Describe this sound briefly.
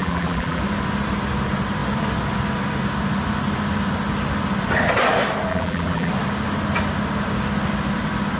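Crane engine running steadily.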